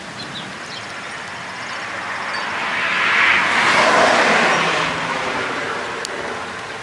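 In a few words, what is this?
birds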